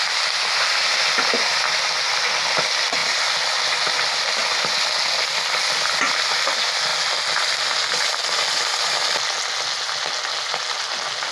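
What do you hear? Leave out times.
Small tengra catfish frying in hot mustard oil in a kadai: a steady, dense sizzle.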